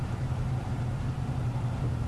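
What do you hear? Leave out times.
Ford Mustang's engine running at a steady idle.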